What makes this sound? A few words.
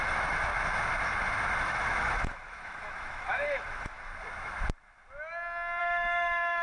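river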